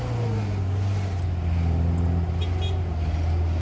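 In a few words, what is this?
minibus engine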